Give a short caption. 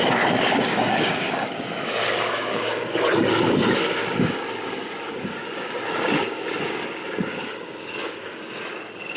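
Royal Navy AW159 Wildcat twin-turboshaft helicopter flying past, its rotor and turbine noise steady with a faint whine. Irregular louder gusts come through.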